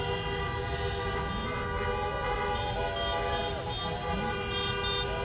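Many car horns blaring together in long, steady, overlapping blasts: celebratory honking from a line of cars, with traffic noise and a few shouts.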